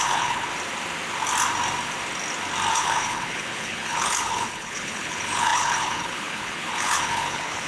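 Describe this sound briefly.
CNC vertical milling machine cutting a steel mould block with a small end mill under coolant: a slow cut that, by the operator's visitor's reckoning, has removed less than half a millimetre in five minutes.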